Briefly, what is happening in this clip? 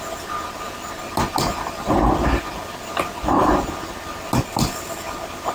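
Computer mouse buttons clicking faintly.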